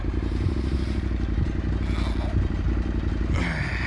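KTM 790 Adventure Rally's parallel-twin engine idling steadily.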